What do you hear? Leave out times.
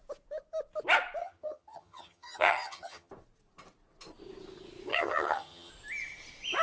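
Dogs barking and yipping in quick runs of short barks and whimpers.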